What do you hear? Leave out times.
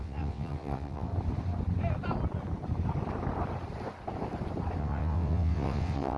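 Wind gusting over the microphone on the deck of a wooden sailboat under way, with choppy sea washing along the hull.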